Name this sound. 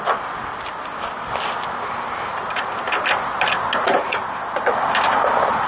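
cordless drill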